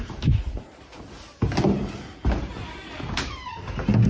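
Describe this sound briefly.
A series of knocks and thuds.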